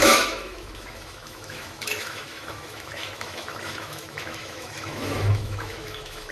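Mutton curry bubbling in a steel kadai, stirred with a spoon that scrapes the pan. A brief loud rush opens it, and a low thump comes about five and a half seconds in.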